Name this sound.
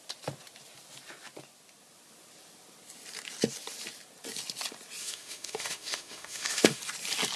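packaging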